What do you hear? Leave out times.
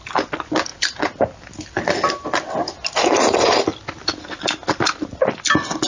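Close-miked eating sounds: wet chewing and lip smacking on wontons in soup.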